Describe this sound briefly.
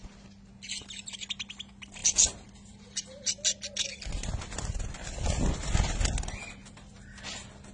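Budgerigars in an aviary.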